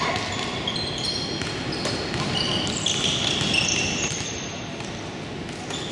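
Basketball game on a gym court: sneakers squeak in many short, high bursts as players cut and stop, and the ball bounces, over a steady background din from the gym.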